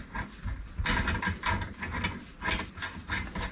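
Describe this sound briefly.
Swivel ball pin being lapped into its cup with grinding paste: an uneven, gritty scraping with clicks.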